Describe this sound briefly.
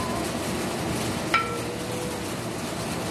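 Steady background hum.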